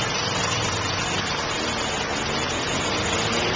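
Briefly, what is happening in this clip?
Road traffic heard from a moving bike: a steady rush of wind and road noise on the microphone, with vehicle engines running and rising and falling in pitch as the rider filters past.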